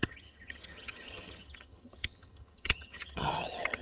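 Birds chirping faintly, broken by two sharp clicks, one about a quarter second in and one just under three seconds in, and a short rustling noise right after the second.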